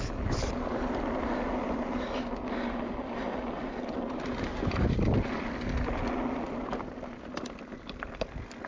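Mountain bike rolling along a dirt and gravel trail: steady tyre and rolling noise with a steady buzz underneath, and wind rumbling on the microphone in gusts near the start and about five seconds in. Near the end, sharp gravel clicks and rattles.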